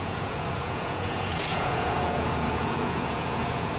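Steady background hum of room noise, with a brief rustle about one and a half seconds in.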